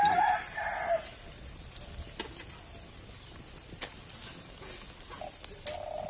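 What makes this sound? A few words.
rooster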